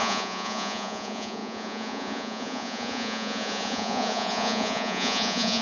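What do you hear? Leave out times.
Saloon race cars passing one after another at speed, their engines revving up and dropping back through the gears with loud exhaust notes.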